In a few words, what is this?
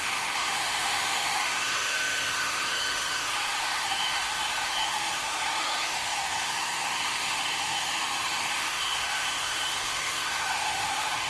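hair dryer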